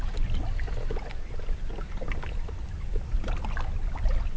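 Fishing boat out on the water: a heavy low rumble that rises and falls unevenly, with wind buffeting the microphone and scattered light clicks.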